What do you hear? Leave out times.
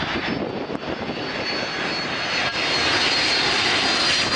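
Qantas Boeing 767-300 airliner passing low overhead on landing approach.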